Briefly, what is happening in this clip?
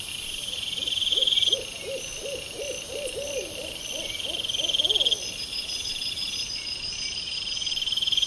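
Night insects, crickets, chirping steadily.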